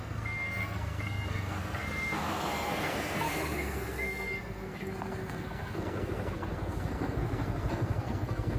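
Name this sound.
dump truck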